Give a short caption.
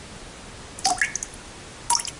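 Water drops falling one at a time into still water.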